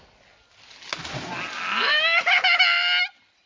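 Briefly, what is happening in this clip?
Water splashing as a person jumps feet-first into a river pool, with a high-pitched shriek over the splash.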